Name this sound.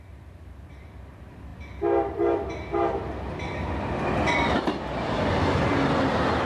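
passenger train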